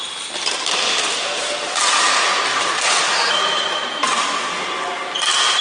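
Badminton rally: sharp racket hits on the shuttlecock about once a second, echoing in a large hall, with short high squeaks of shoes on the wooden court between them.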